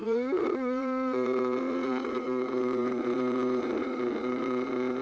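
A man's voice chanting one long, steady, droning tone in mock Buddhist style, sliding up into the note at the start. A lower undertone joins about a second in.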